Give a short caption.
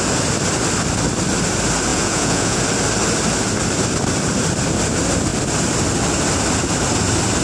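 Steady, loud rush of wind on the microphone and sea water churning past a moving boat, with its wake foaming behind.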